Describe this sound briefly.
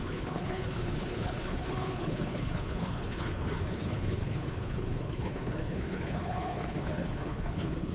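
Busy street traffic: motorcycle and car engines running in slow, crowded traffic, with people's voices around.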